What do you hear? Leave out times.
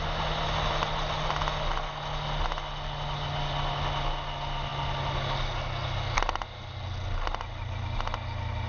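Sport motorcycle engine running under way, heard from a camera on its own fairing.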